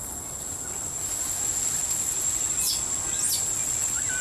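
A steady, high-pitched insect drone, with two short high chirps about three seconds in and a brief whistle-like call near the end.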